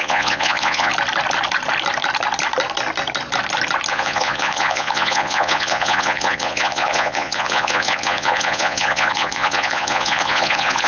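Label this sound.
chopsticks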